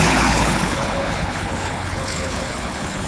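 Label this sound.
bus engine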